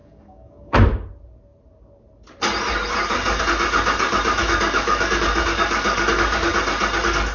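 A sharp thump about a second in, then the starter cranks the 2019 Camaro SS's supercharged 6.2-litre V8 steadily for about five seconds and stops without the engine catching. The fuel pump is not coming on, so no fuel reaches the engine.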